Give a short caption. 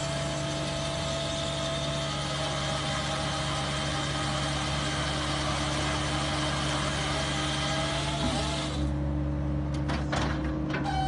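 BTD firewood processor running.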